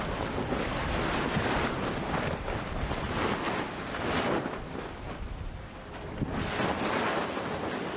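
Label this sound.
wind and water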